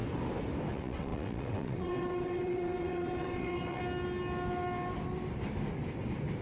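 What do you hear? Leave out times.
Electric locomotive horn on a WAP-7 running through the station without stopping: two short toots.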